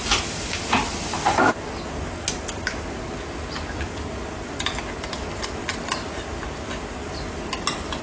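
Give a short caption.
Spoon scraping and tapping tomato paste out of a small tin can into a frying pan: scattered light clicks and clinks.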